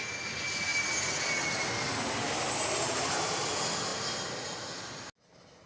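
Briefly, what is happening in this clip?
Twin-engine jet airliner flying low overhead.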